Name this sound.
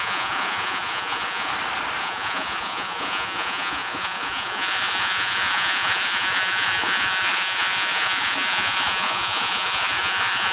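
frying food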